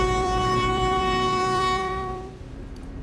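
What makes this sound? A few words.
ship horn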